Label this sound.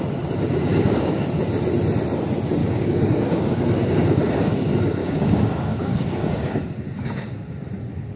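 electric train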